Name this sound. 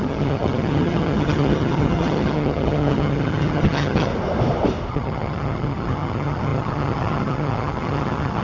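passenger train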